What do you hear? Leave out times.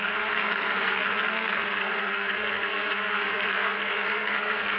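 Multicopter drone's electric motors and propellers buzzing steadily, heard close up from the drone's own camera.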